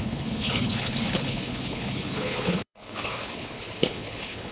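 Water running into a large pot of browned chicken to make stock, cut off abruptly a little under three seconds in. A quieter steady hiss follows, with one sharp click about four seconds in.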